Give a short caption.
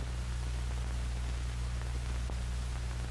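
Steady hum and hiss of an old optical film soundtrack, with a few faint scattered crackles.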